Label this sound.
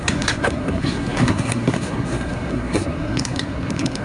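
cardboard box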